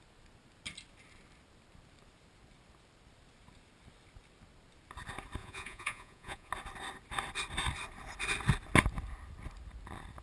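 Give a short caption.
Scraping and knocking handling noises from a handheld camera being carried through a static caravan, in two bouts.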